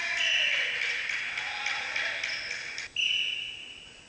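Echoing sports-hall court noise as a volleyball rally ends: a jumble of short squeaks and knocks. Just after three seconds in comes one steady high whistle blast of about a second, the referee's whistle.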